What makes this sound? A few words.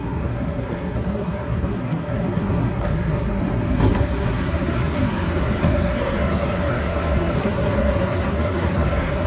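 blower fan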